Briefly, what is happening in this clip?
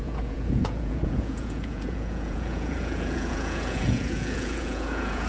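A vehicle's engine idling with a steady low hum, broken by a few scattered knocks and clicks.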